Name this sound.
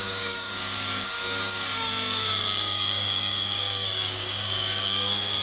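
rotary tool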